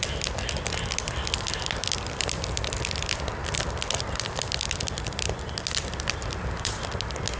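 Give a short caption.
Wood bonfire crackling, with many sharp pops and snaps at irregular intervals over a steady low rumble of the flames.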